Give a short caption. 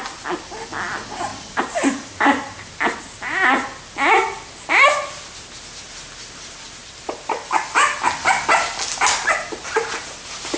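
Three-week-old American Bully puppy whimpering softly in a run of short, high squeaks as she is held and handled.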